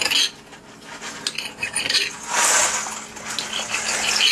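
Kitchen knife cutting marinated duck breast on a cutting board: a few short knocks and scrapes of the blade against the board as the meat is sliced and pushed aside.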